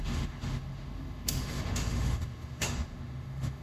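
A few faint metallic clicks of a leash snap hook being worked at a dog's chain collar and tab, three sharper ones about a second apart, over low room hum.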